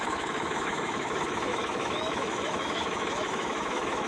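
Sonalika DI 47 tractor's diesel engine running steadily, with a fast, even beat.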